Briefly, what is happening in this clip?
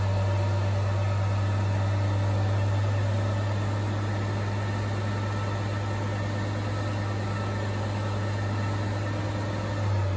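BMW 135i's turbocharged 3.0-litre inline-six running at a steady speed on a chassis dyno, the drive wheels turning the rollers.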